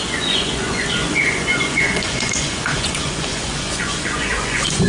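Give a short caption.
Silicone spatula stirring and scraping melted chocolate in a stainless steel bowl over a bain-marie.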